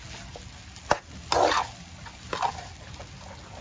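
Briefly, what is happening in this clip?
A metal ladle scrapes and clinks against a metal wok in repeated, irregular strokes as fried rice is stir-fried. A steady low sizzle of the frying rice runs underneath.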